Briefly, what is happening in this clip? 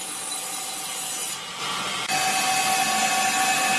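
Horizontal band sawmill blade cutting lengthwise through a large squared log: a steady hiss of the blade in the wood over a constant whine.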